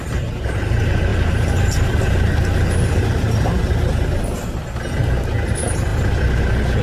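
Mahindra Marshal SUV's diesel engine running steadily, a low rumble heard from inside the closed cabin.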